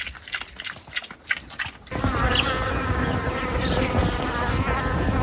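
A buzzing insect: a steady buzz starts about two seconds in, after a couple of seconds of faint scattered clicks, with a few short bird chirps over it.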